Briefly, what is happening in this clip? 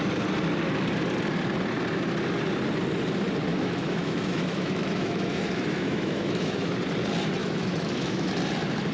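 A crowd of two-stroke scooter engines, vintage Vespa-style scooters in a slow column, running as they ride past in a loud, steady blend of exhausts.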